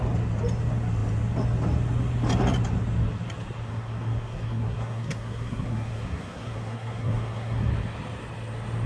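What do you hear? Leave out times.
Hitachi ZX470R hydraulic excavator's diesel engine running steadily under load.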